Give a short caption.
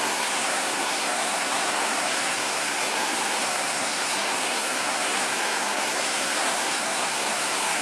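Creek water rushing steadily over rocks in shallow rapids.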